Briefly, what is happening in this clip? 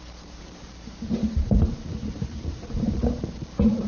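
A few dull thumps and knocks in a quiet room, irregularly spaced.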